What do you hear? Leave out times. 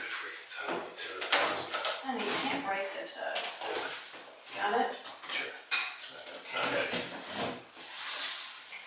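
Irregular knocks, clatter and rustling as people climb in and out of a bathtub and hold a large canvas against a tiled wall, with indistinct talking mixed in.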